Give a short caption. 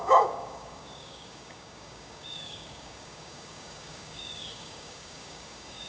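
A dog barking.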